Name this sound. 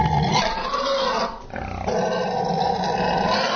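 wild cat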